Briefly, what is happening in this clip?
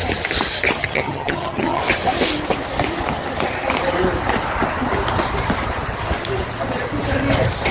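Indistinct voices of people talking outdoors over a steady low rumble.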